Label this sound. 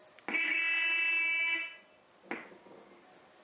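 alarm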